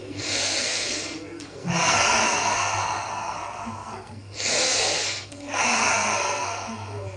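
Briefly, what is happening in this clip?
A woman's deep cleansing breaths, slow and audible.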